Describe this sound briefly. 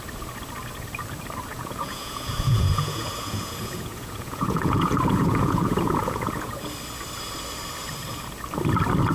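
A scuba diver breathing through a regulator underwater.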